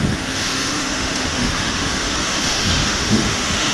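BMW R1200GS flat-twin motorcycle engine running under way, with a steady hiss of wind and road noise on the bike-mounted microphone and a faint steady hum from about half a second in.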